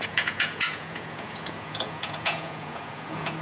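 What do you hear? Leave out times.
Irregular metallic clicks and clinks of a steel bracket and Allen bolts being handled and fitted by hand against the back of a wheel balancer's cabinet, over a steady background hum.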